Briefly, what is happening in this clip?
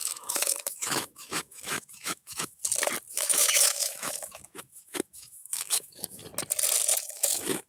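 Ice cubes being bitten and chewed right at the mouth, picked up close by an earphone microphone: runs of sharp crunching cracks in bursts.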